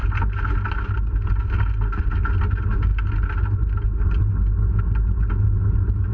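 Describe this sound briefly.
1997 Hyundai Excel rally car's SOHC four-cylinder engine running hard at speed, heard from inside the cabin, over a steady low rumble of tyres on a dirt road with scattered knocks from the gravel and body.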